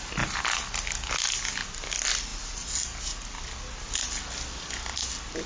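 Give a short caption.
A small clear plastic bag being torn open and crinkled by hand.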